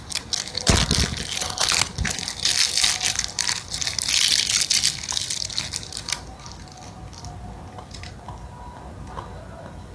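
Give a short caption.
Foil wrappers on chocolate candies crinkling as hands handle them close to a microphone, in crackly stretches with quieter gaps, broken by a few sharp clicks.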